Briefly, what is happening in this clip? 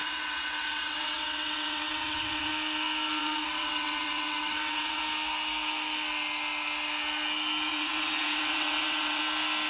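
Proxxon rotary tool serving as the spindle of a small 3D-printed CNC mill, running at high speed with a steady whine while its bit engraves plywood.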